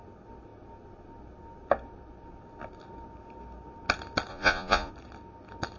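Sharp plastic clicks and crackles as the wrapped ball lollipop and its plastic holder are gripped and turned in the fingers: one click about one and a half seconds in, a quick run of four around the middle, then three more soon after.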